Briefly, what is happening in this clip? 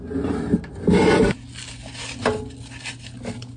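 Knife scoring the shells of raw chestnuts: a few small clicks and scrapes.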